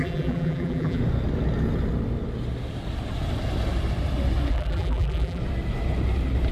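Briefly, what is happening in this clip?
Motor boat engine running steadily with a low drone, under the wash of water and air noise, as the boat cruises along.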